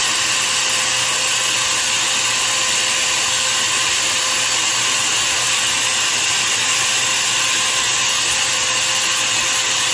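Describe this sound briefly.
Small motor spinning a chucked workpiece with a steady whine, while a flat file held against the turning wood hisses continuously as it shapes it.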